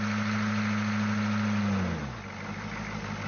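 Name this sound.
diesel engine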